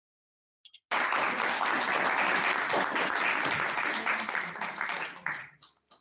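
Applause, heard over the video call: a dense round of clapping that starts about half a second in and thins out to a few scattered claps near the end.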